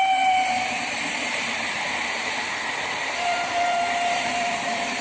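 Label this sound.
train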